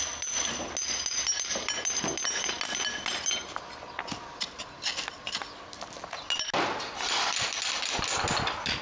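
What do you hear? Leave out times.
A paver's hammer tapping cobblestones down into a sand bed, with sharp stone-and-metal clinks in quick, irregular succession.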